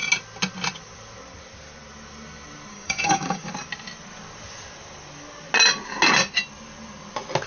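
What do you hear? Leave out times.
Metal cooking pots and lids clanking and clinking as they are handled, in scattered short knocks with a little ringing.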